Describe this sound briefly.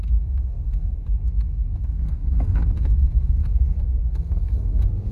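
Jeep Wrangler driving on a paved road, heard from inside the cabin: a steady low rumble of engine and tyres, with faint light clicks and rattles.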